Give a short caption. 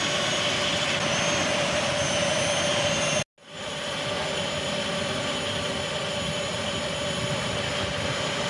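Radio-controlled excavator's electric motors running with a steady whine as the machine works.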